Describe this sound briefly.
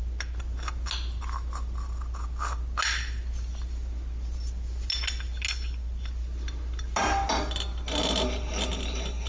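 Cast carburetor body and steel press plates clinking and clunking against each other and the bed of a shop press as they are set up under the ram.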